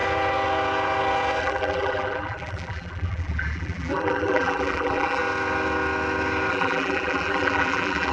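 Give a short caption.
A diesel locomotive's air horn sounds four long chords of several notes at once.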